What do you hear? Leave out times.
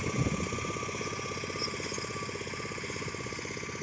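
Small engine of a self-propelled wheat reaper running at a fast, even beat while cutting wheat, growing fainter as the machine moves away.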